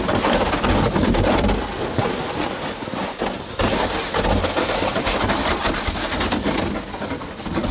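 Footsteps crunching in deep snow and a plastic sled dragging over the snow behind them: a dense, irregular crackle that goes on throughout.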